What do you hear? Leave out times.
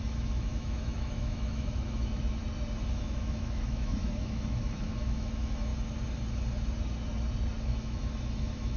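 Steady machine hum with a low rumble, unbroken throughout.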